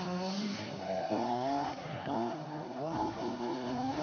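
Small two-stroke petrol engines of 1:5-scale RC off-road buggies and trucks racing, several at once, their pitch rising and falling over and over as they are throttled up and down.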